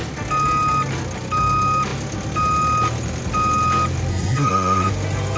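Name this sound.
excavator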